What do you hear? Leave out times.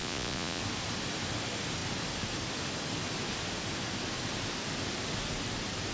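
Havasu Falls pouring into its plunge pool: a steady, unbroken rush of falling water.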